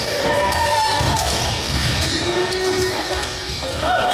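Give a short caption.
Basketball bouncing on a gym floor during play, the thuds echoing through a large hall, with players calling out to each other.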